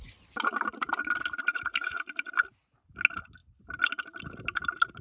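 Water gurgling and crackling as picked up by a submerged underwater camera, muffled and busy, in three stretches that start and stop abruptly.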